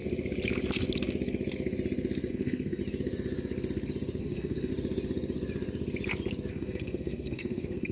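Engine of a water pump draining the pond, running steadily with a fast low throb. A few wet slaps and splashes of a hand groping in the mud stand over it, two sharper ones at the start and about half a second in.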